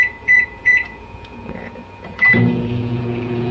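LG microwave oven's keypad beeping four times in quick succession as the cooking time is entered, then about two and a half seconds in a beep as it is started and the oven begins running with a steady low hum.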